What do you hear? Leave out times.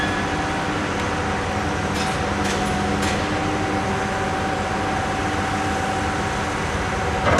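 Excavator engine running steadily as it demolishes a brick tenement.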